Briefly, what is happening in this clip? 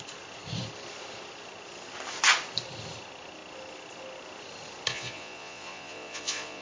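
A spatula knocking and scraping against a glass mixing bowl while scooping out thick cake batter: a few sharp knocks.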